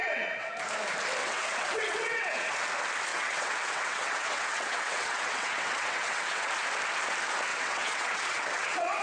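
Congregation applauding, starting about half a second in and holding steady.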